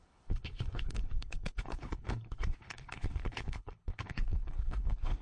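Handling noise from the camera being gripped and moved: a sudden burst of loud scraping, rubbing and rapid clicks against the microphone starting about half a second in, with a heavy low rumble.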